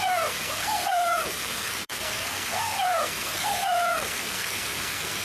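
A Labrador puppy whining at the creek's edge, four short rising-and-falling whines in two pairs, as she hesitates to go into the water she wants to enter. Steady running-water noise of the creek is underneath.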